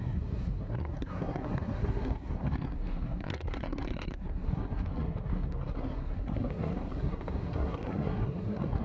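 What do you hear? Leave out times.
Wind buffeting the microphone on a moving vehicle: a steady, unbroken rumble and rush with the vehicle's running underneath.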